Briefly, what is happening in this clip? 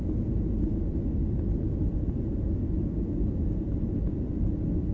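Steady low rumble of a Boeing 737 jet airliner in flight, engine and airflow noise heard inside the passenger cabin.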